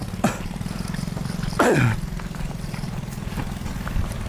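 Small boat engine running steadily. About one and a half seconds in there is a brief sound that slides down in pitch, and there is a single click shortly before it.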